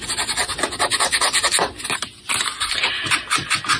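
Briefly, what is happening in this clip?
Foam ink blending tool rubbed on an ink pad and swept along the edges of a paper card, making a run of short, soft scratchy strokes.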